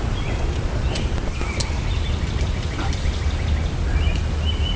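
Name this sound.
outdoor ambience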